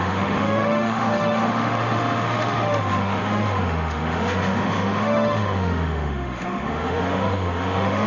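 Mahindra Thar's engine revved hard and held high under load while the 4x4 is stuck in a deep muddy rut. The revs dip sharply about six seconds in, climb again, and fall away near the end.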